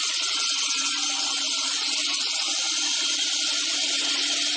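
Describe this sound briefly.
Double-blade round-log sawmill running: its motors and twin saw blades spinning with a steady hum, whine and hiss.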